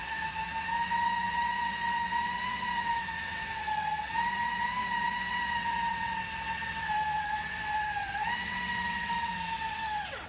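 A 2-inch pneumatic mini polisher runs with a steady high-pitched air-motor whine while its microfiber pad cuts oxidised single-stage paint with compound. The pitch wavers and dips slightly twice, about three and a half and eight seconds in, then recovers.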